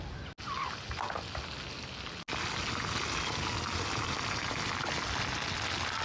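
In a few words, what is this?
animal calls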